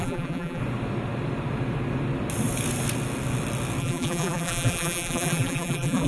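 AC TIG welding arc buzzing steadily on oil-impregnated cast aluminum, with a brighter hiss coming in about two and a half seconds in and again near the end.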